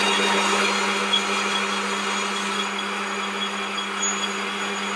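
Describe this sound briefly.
Metal lathe running with a steady motor hum while an insert tool takes a light skim cut over the spinning workpiece.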